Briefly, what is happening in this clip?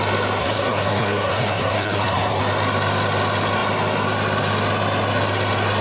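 Swaraj 744 tractor's diesel engine running hard under heavy load, pulling a fully loaded trolley out of soft ground. The sound runs steadily on with no break.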